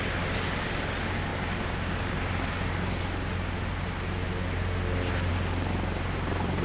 Avenue du Maréchal Gallieni, Paris, France - HELICOPTER Taking OFF - Place des Invalides - France National Day
5 helicopter taking off from the "place des invalides" in front of the "musée des armées" during the french national day.
Recorder: Zoom H5